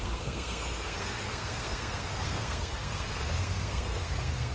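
Steady rushing outdoor noise with a wavering low rumble underneath, as of wind and street traffic.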